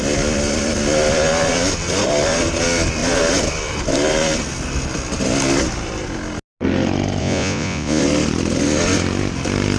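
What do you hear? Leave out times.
Kawasaki KDX two-stroke dirt bike engine being ridden, its pitch rising and falling over and over with throttle and gear changes.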